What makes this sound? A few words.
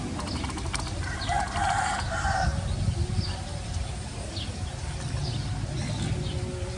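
rooster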